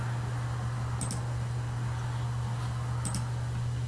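Computer mouse button clicking twice, each a quick pair of sharp clicks (press and release), over a steady low electrical hum.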